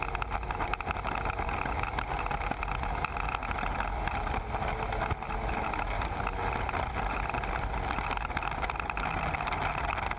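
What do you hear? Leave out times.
Sea-Doo personal watercraft running steadily at speed, its engine mixed with the rush of water spray thrown up around the hull.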